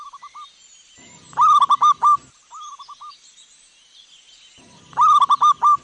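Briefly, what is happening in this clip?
Zebra dove (perkutut) singing.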